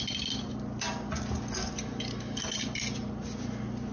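Metal costume jewelry clinking and clicking lightly as pieces are picked up and handled: a scatter of small, faint clicks.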